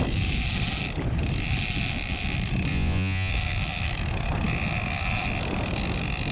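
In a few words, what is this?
fishing reel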